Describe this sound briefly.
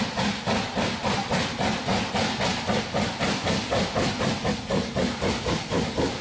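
Steam locomotive exhaust chuffing.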